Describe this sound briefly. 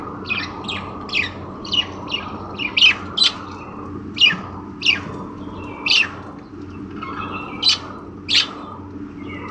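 Budgerigar chirping.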